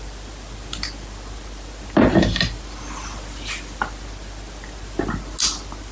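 Plastic measuring jug set down on a table with a single thump about two seconds in. The rest is quiet, with a few faint clicks and a short, sharp hiss near the end.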